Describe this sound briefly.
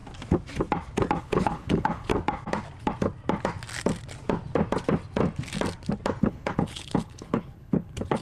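Knife chopping green stalks on a round wooden chopping block.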